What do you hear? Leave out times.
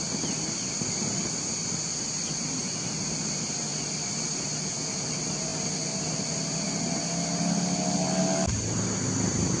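A steady, high-pitched drone of forest insects (cicadas or crickets) runs throughout.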